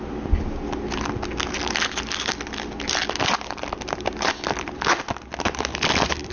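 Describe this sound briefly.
Foil wrapper of a baseball card pack being torn open and crinkled by hand.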